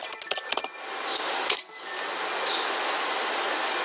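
Typing on a computer keyboard: a quick run of keystrokes, then one louder key press about one and a half seconds in, followed by a steady faint hiss.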